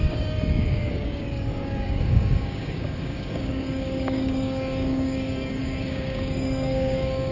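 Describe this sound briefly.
Paramotor engine droning in the air as a steady hum.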